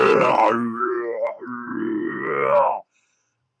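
A man's voice imitating a polar bear's roar, three drawn-out roars in a row.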